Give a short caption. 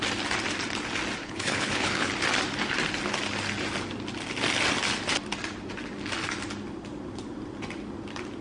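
Plastic bag and cellophane wrapper crinkling in irregular bursts as a bakery bun in a paper cup is taken out and unwrapped.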